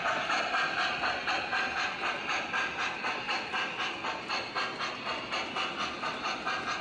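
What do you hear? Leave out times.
O-gauge model steam locomotive running past, its sound system giving a regular chuff with steam hiss over the clatter of the train's wheels on the track.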